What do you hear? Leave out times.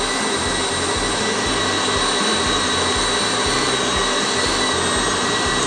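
Electric stand mixer running at high speed as it beats cream cheese frosting in a glass bowl, a steady motor whine.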